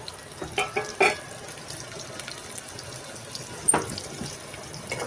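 Onion and whole spices (cumin, cardamom, cinnamon) sizzling in hot ghee in a pressure cooker: a steady hiss with a few sharp clicks about a second in and one near four seconds.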